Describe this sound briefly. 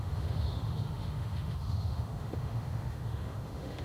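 Birds calling here and there over a steady low rumble.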